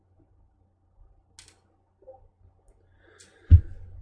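A few sharp clicks as small screws are set down on a MacBook Pro's aluminium bottom case, with a short scrape, then a dull thump near the end.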